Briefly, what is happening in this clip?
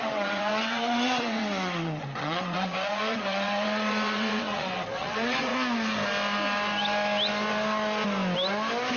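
Tuned Fiat 127's four-cylinder engine held at high revs through a tight gymkhana run.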